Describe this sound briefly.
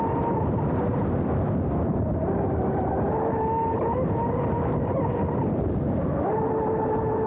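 Brushless electric outboard motor of a fast-electric RC F1 tunnel boat whining at speed over a rush of water and wind.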